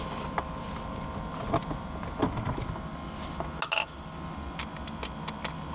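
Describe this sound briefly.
Cordless drill/driver with a T20 Torx bit backing out screws under the shifter trim, in several short bursts.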